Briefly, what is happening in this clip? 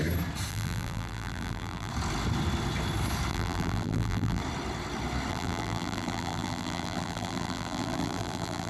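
Loaded tipper lorry's diesel engine running steadily and moving off.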